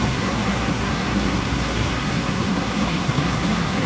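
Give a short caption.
Diesel engine of a JCB 3DX backhoe loader running steadily while its backhoe digs in mud.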